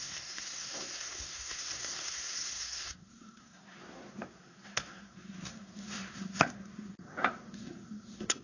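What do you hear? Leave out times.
A thick beef burger patty sizzling on a charcoal kamado grill grate.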